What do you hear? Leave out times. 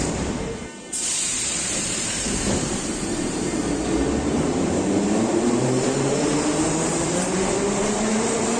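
Soviet-built 81-717.5M metro train accelerating away from the platform: its traction motors give a whine of several tones rising steadily in pitch, over loud running noise.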